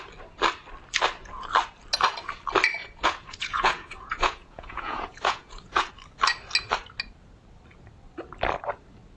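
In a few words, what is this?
chewing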